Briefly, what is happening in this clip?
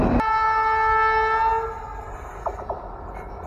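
Indian Railways train horns.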